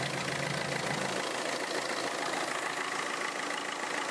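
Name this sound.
diesel engine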